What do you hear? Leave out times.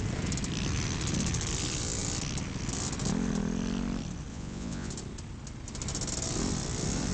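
Several off-road dirt bike engines running and revving close together, heard through a helmet-mounted camera's microphone.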